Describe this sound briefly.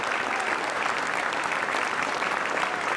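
Audience applauding with steady, dense clapping.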